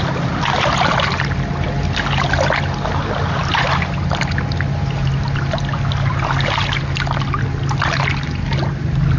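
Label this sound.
waves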